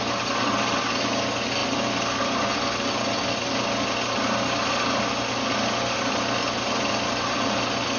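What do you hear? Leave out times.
Small metal lathe running at a steady speed: an even mechanical whir of motor and gears while the edge of a steel stud is chamfered.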